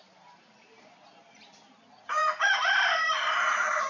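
A rooster crowing once, starting about two seconds in and lasting about two seconds, loud over faint outdoor background.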